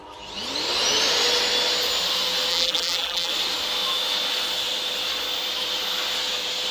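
Samsung Air Track bagless canister vacuum cleaner switched on with a click. Its motor spins up in a rising whine over about a second, then runs steadily as the floor brush is pushed over a tiled floor.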